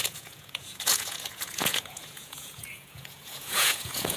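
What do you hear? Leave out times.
A small metal hand tool scraping and digging into dry, stony soil and leaf litter, in irregular scrapes and crunches with sharp clicks.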